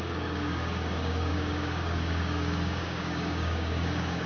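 An engine running steadily with a low hum, heard from inside a car's cabin.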